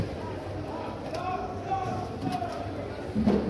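Indistinct background voices of people talking, with a few short knocks, the loudest near the end.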